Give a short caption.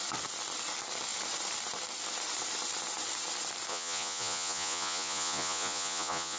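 Sliced mushrooms and anchovies sizzling steadily in hot olive oil in a non-stick frying pan while being stirred with a wooden spoon, with a few light clicks now and then.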